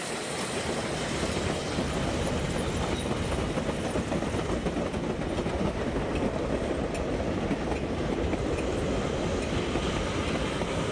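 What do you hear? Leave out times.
Steam locomotive with a goods train approaching and passing close by.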